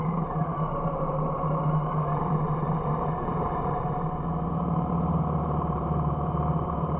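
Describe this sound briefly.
Harley-Davidson Softail Heritage V-twin engine running steadily at road speed, heard from the bike itself.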